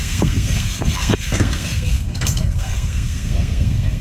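BMX bike rolling over a concrete path, with scattered knocks and rattles over a steady low rumble.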